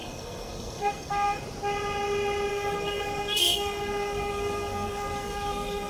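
A vehicle horn in street traffic: two short toots about a second in, then one long held blast lasting about four and a half seconds. A sharp click about three and a half seconds in, the loudest moment, and a low rumble of traffic underneath.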